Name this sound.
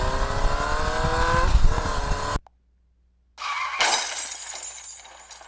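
vehicle engine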